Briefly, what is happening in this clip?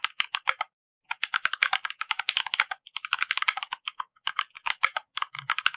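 Fast typing on a 65% Canoe Gen 2 custom mechanical keyboard fitted with EVA Frankenswitches and GMK First Love keycaps. Dense runs of keystrokes come in spurts, with a few short pauses.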